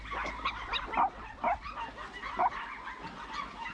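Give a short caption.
A pack of chihuahuas yapping and barking over one another in a dense run of short, high barks. It is the sound of aggression toward a newly arrived dog on their territory.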